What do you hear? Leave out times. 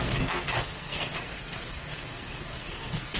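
Small metal clicks and scrapes of a screwdriver working at a towel bar's wall bracket.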